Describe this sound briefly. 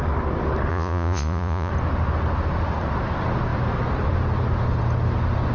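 Steady road traffic rumble with engine hum from passing vehicles, plus a few light clicks scattered through.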